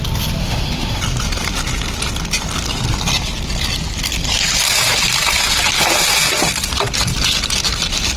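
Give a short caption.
Plastic instant-noodle packets being torn open and crinkled, with scattered small taps and clicks as dry noodle cakes and seasoning sachets are set on a steel plate.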